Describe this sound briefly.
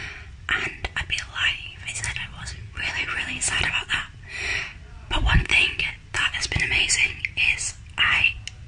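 A woman whispering at length, in short unvoiced phrases. A few soft thumps fall among the whispers.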